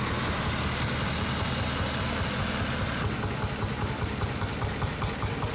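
A red International tractor's diesel engine running steadily as it drives past. About three seconds in, this gives way to the slow, even beat of a Lanz Bulldog's single-cylinder hot-bulb engine, several beats a second, as it approaches.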